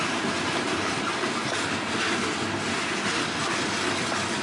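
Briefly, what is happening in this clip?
Loaded coal hopper cars rolling slowly past on a grade, the wheels clicking steadily over rail joints with a faint steady squeal from the wheels. The sound eases off slowly.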